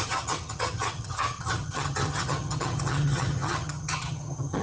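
A metal spoon scrapes and pushes thick blended tomato-cashew masala through a metal mesh strainer in quick, repeated rubbing strokes, about three or four a second, fading out about four seconds in. This is the straining step that holds back the tomato seeds and skins.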